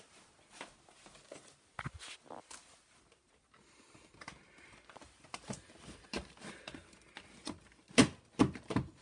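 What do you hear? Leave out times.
Handling noise from VHS tapes and their plastic cases being picked up and moved: quiet rustling broken by scattered clicks and knocks.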